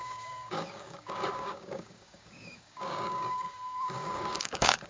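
Electric drive motor of an RC truck whining at a steady high pitch, cutting out about a second in and coming back about three seconds in as the truck crawls through brush, with rustling and a sharp knock near the end.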